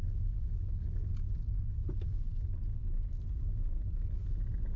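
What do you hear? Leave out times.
Road noise inside a moving car's cabin: a steady low rumble of tyres and engine, with a few faint clicks.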